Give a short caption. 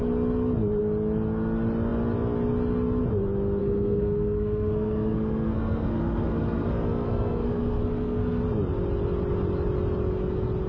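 Car engine accelerating through the gears: the engine note climbs.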